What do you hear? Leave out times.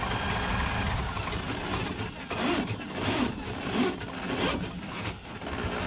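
Electric drum-type drain-cleaning machine running, its spinning cable working into a kitchen sink drain line clogged with grease.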